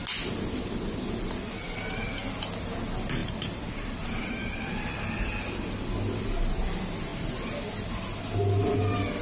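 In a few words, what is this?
stapler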